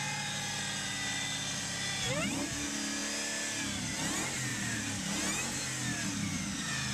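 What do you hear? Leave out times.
Supercharged Ford SVT Lightning V8 being revved again and again, its pitch climbing and falling. A high whine rises and falls with the revs.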